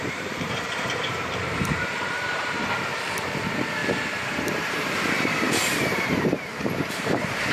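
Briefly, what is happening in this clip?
Heavy diesel earthmoving machinery running under load.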